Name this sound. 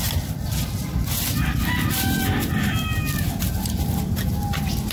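rooster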